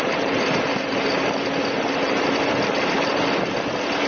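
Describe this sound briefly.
Razor Ground Force electric go-kart driving on asphalt.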